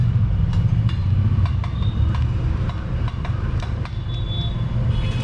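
Street-food griddle cooking: a steady low hum runs underneath, with irregular sharp metal clinks of steel ladles and utensils against the griddle and steel pots.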